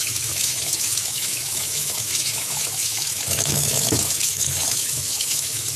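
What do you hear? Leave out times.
Kitchen tap running in a steady stream into a stainless steel sink, splashing over duck eggs in a plastic colander as they are rinsed by hand, with a few louder splashes now and then.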